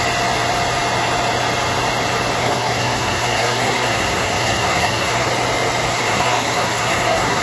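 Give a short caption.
Handheld Bed Head hair dryer running steadily on its low heat setting.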